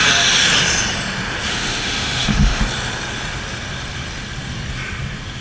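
A tractor-trailer passes close by on a bridge deck. Its tyre and engine noise swells to a peak about half a second in, then fades as it pulls away. A short thump comes about two and a half seconds in.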